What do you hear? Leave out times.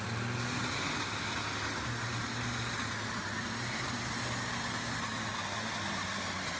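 Pulling tractor's engine running hard as it drags a weight-transfer sled down the dirt track.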